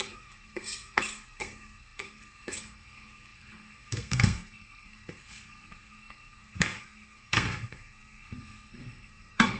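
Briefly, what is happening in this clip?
A utensil and a chopping board tapping and clicking against a nonstick frying pan as chopped garlic is knocked off the board into hot oil and stirred.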